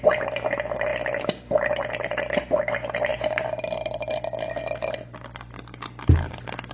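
Air from an aquarium pump bubbling steadily out of a tube submerged in a glass of liquid, over the pump's low, steady hum. The bubbling breaks off briefly once, stops about five seconds in, and a single thump follows near the end.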